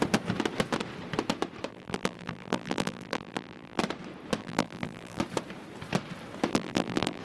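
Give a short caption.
Aerial fireworks display.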